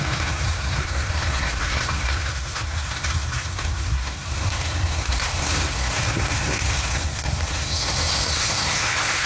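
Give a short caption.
Food sizzling and frying in a hot pan, a steady hiss with fine crackling pops.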